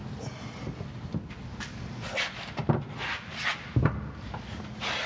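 Workshop handling noises: a series of separate knocks and clunks of suspension parts, with several short scraping rubs, as polyurethane bushings and strut parts are fitted by hand. A steady low hum runs underneath.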